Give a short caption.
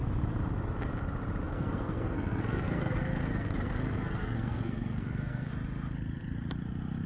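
Jinling 250 cc ATV engine running under way, its note rising and falling a few times with the throttle.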